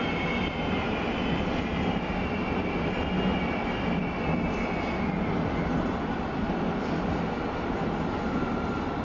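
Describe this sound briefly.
A London Underground S Stock train running through a tunnel, heard from inside the carriage: a steady loud rumble of wheels on rail.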